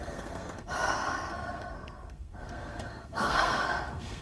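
A young woman breathing hard, two long audible breaths in a row, from the excitement of a fresh kill.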